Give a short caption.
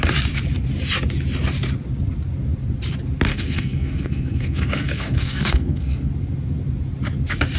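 Tarot cards handled and laid down one after another on a cloth: faint slides and rustles of card stock with a few sharp clicks.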